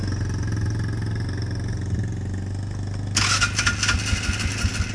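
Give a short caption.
Off-road vehicle engine running, rising and falling in pitch as it revs.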